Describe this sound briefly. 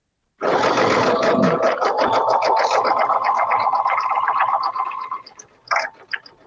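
Computerized sewing machine stitching a seam through minky plush fabric: a rapid, even run of needle strokes over a steady motor whine.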